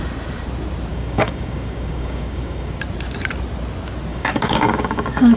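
Small handling sounds of craft materials on a work table: a single click, a few faint ticks, then a quick cluster of sharper clicks and rustling about four and a half seconds in, as a pen and small pieces are handled and set down on the cutting mat. A short murmur of a voice follows near the end.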